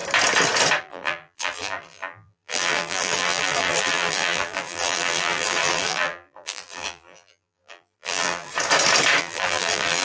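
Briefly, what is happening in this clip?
Dense metallic clattering from a homemade aluminium vehicle chassis' steering linkage and drive as it is worked, in three bursts.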